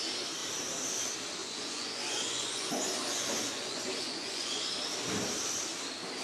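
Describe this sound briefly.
Several electric 1/10-scale RC race cars (Slash Street Stock class) running laps on a dirt oval, their motors whining up and down in pitch as they speed up and slow through the turns. A few sharp knocks cut through.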